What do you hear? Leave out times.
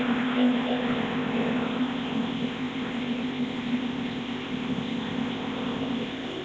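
Multirotor drone's propellers buzzing steadily in flight, heard from on board as a constant hum over a hiss.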